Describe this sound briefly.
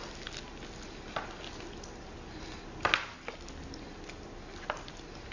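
A metal spoon and wire whisk stirring wet instant mashed-potato flakes and milk in a disposable aluminium foil pan: scattered scrapes and taps against the foil.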